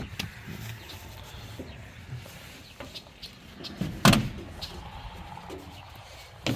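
Footsteps and light knocks on the car trailer around an old car, with one loud thump about four seconds in and a smaller one about two and a half seconds later.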